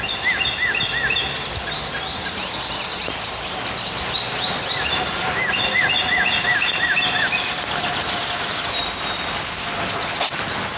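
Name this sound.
animal calls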